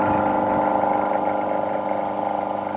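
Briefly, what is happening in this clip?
Toshiba Bebicon air compressor running steadily: the electric motor belt-driving the two-cylinder piston pump, giving an even mechanical hum.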